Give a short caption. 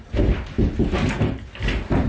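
OSB sheets being handled and fitted against wooden knee-wall framing: a run of irregular thumps and knocks, with stretches of scraping and rubbing as the boards are shifted into place.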